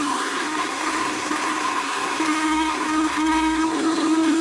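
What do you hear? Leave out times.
Countertop electric blender running at a steady pitch, blending milk-soaked bread into a liquid batter.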